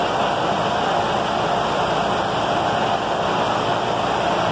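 Car radiator fan motor running on the bench, its blades giving a steady rush of air. It is running at high speed, switched up by the coolant temperature thermo switch being heated.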